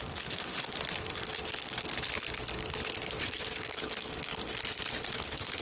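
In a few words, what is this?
plastic bag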